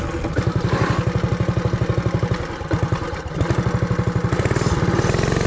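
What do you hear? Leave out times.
Realtree RT200 minibike's 196cc single-cylinder four-stroke engine, fitted with a custom exhaust and with its governor disabled, running as the bike is ridden.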